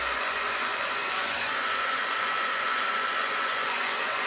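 Handheld hair dryer running on its low setting: a steady rush of air with a faint whine.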